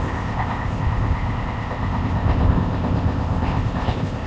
interior train subway underground metro exits tunnel and arrives at overground station
above-ground, arrival, arrive, arrives, field-recording, interior, light-rail, metro, overground, station, subway, train, travel, travelling, tunnel